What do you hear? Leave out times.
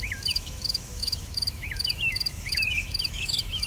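A steady chorus of insects trilling in a fast, even pulse, with many small birds chirping short, falling notes over it and a low steady rumble underneath.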